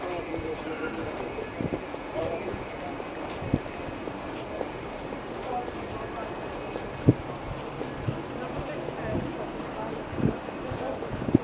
Soundscapes > Indoors
Rail Station Ambiance
Old recording, made probably with phone, during one of my 2015's walks around Gdynia. #0:37 Train horn #1:30 Station hall
rail, station, ambiance